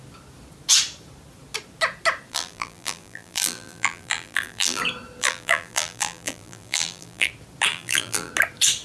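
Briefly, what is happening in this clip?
Budgerigar chirping.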